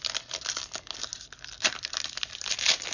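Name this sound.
card pack wrapper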